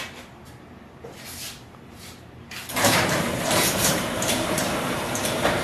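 Sectional garage door closing under a LiftMaster 8355 belt-drive opener. A steady rumble of the door and opener starts about three seconds in, with faint clicks.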